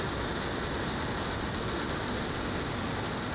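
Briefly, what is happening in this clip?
Steady city ambience.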